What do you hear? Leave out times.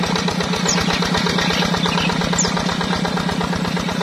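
Tractor engine running steadily at an even speed and growing slowly fainter, with a few faint, short high chirps above it.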